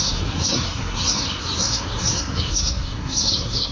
Saint-Martin-de-Nigelles, France - The sparrows farm
Just near a farm, sparrows shouting. Rural atmosphere, cars, tractors, planes.